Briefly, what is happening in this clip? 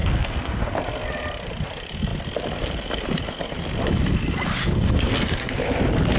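Mountain bike descending dirt forest singletrack: tyres rolling over soil and roots with the bike rattling and knocking over bumps, under steady wind rumble on the camera microphone.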